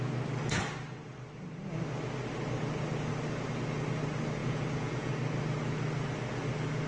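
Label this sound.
band saw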